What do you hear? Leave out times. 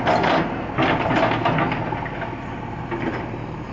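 JCB backhoe loader's diesel engine running steadily while the machine digs a trench, with several bouts of clanking and scraping. The engine works harder during some of the bouts.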